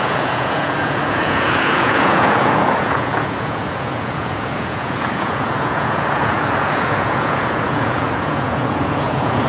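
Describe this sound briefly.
Road traffic on a city street.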